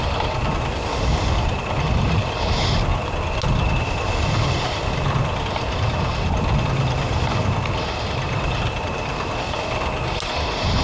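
Uneven low rumble of wind buffeting the microphone, with a few sharp clicks: one about three seconds in and three close together near the end.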